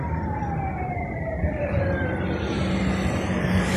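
A siren wailing, its pitch sliding slowly down over about two seconds, over a steady low rumble.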